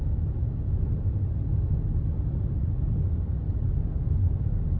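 Steady low rumble of road and engine noise inside a moving vehicle's cab.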